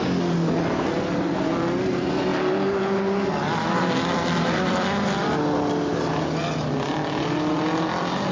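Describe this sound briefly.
Engines of vintage speedway midgets and sprint cars lapping a dirt track, their pitch rising and falling as they run.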